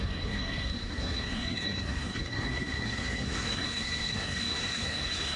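A diesel-electric freight train, led by BNSF and CSX locomotives, passes close by with a steady low engine rumble. Over it runs a steady high-pitched squeal from the steel wheels on the rail.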